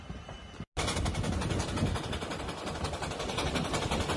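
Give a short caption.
Narrow-gauge steam locomotive No. 9 moving slowly with steam hissing.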